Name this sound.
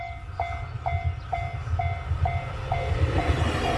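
train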